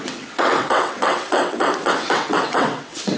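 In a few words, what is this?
table tennis ball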